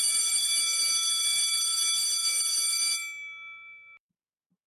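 Electric school bell ringing continuously, then stopping about three seconds in and ringing away over the next second.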